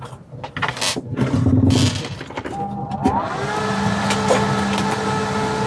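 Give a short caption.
Clicks and knocks of hand tools and plastic parts being handled and screwed together.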